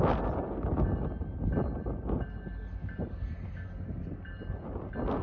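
Low, continuous rumble of a train approaching on the rail line, rising and falling in loudness.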